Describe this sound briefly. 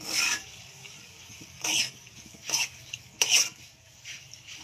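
A spatula scraping and stirring shrimp paste (bagoong alamang) with pork and chopped chilies in a metal wok.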